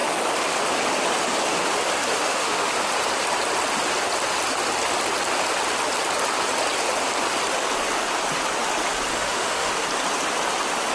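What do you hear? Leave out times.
Shallow stream flowing steadily over a rocky bed, a continuous, even rush of water over stones.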